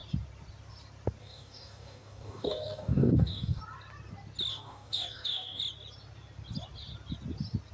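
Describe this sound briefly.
Small birds chirping in short, high notes throughout.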